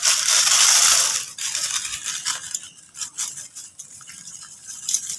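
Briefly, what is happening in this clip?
A small plastic spice packet crinkles and rustles loudly as it is handled and shaken open.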